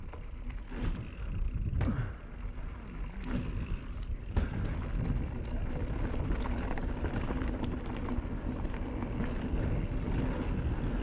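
Wind rushing over a chest-mounted action camera as a mountain bike rolls fast over a dirt and gravel trail, the knobby tyres crunching, with a few sharp knocks from bumps between about one and a half and four and a half seconds in.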